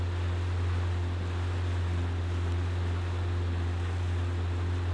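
Boat motor running at a steady speed under way, a deep even hum with fainter steady tones above it, over a hiss of wind and water.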